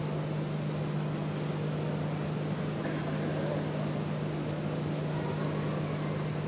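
Steady low hum over an even wash of background noise, with a few faint knocks.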